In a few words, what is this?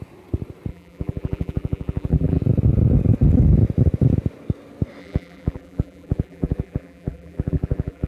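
model train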